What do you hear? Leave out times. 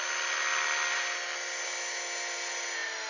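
Radio-controlled Airwolf scale model helicopter flying: a steady high-pitched whine from its motor and rotor head.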